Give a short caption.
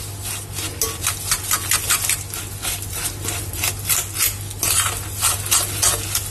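A metal fork stirring and mashing a thick almond-cream mixture in a glass bowl.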